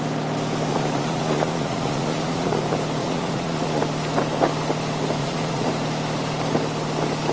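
Tow boat's engine running at a steady speed with a constant low hum, over the rush of its wake and wind on the microphone. A few short slaps or knocks come through near the middle.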